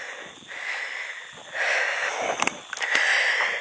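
A person's breathing close to the microphone while walking: a few breathy swells, roughly one a second, with a faint click or two.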